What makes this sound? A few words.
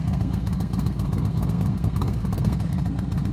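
motorcycle engine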